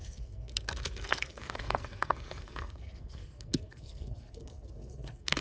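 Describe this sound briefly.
Soft gym chalk blocks crushed and crumbled by hand: dry, irregular crunching and crackling, with sharp snaps as chunks break apart.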